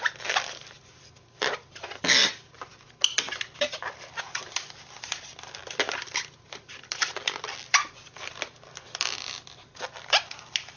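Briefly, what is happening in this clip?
Inflated 260 latex modelling balloon being twisted and worked by hand.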